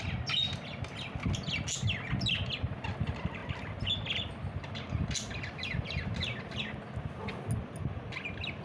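Pet budgerigars chirping and chattering: a busy run of short, quick high chirps.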